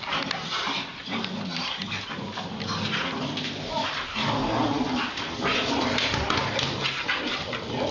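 Boxer dogs in rough play with a man, a busy mix of scuffling and smacking pats, and near the end one dog lets out a wavering whine that rises and falls in pitch.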